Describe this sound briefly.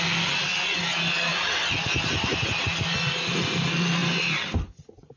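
Bosch hand blender with its chopper attachment running steadily at full speed, chopping a mushroom and onion filling.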